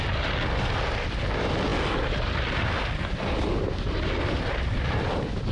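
Snowboard sliding and scraping over hard, icy groomed snow while riding, with wind buffeting the camera microphone. A loud, steady rush with no break.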